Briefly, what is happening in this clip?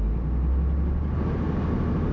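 1994 Dodge Ram's 5.9-litre Cummins turbo-diesel inline-six running, heard from inside the cab.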